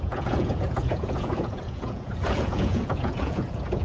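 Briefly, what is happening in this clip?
Small boat at sea: a continuous low rumble of wind buffeting the microphone and water against the hull.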